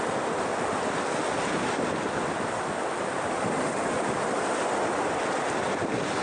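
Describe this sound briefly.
Small sea waves washing and splashing over shoreline rocks.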